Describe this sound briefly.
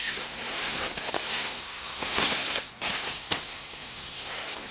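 Sleeping bag and bivy bag fabric rustling and swishing as they are handled and laid out on a sleeping mat.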